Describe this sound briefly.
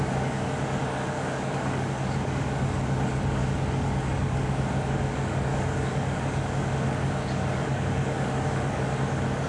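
Steady low rumble and hum of standing diesel locomotives idling.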